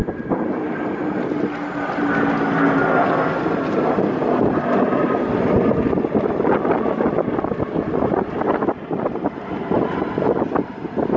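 Motorboat engine running steadily as the boat cruises along, with wind buffeting the microphone.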